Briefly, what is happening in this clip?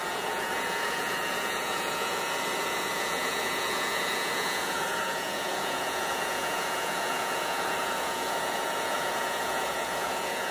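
Handheld hair dryer running steadily on its low-fan, cool-air setting, blowing close over wet acrylic paint.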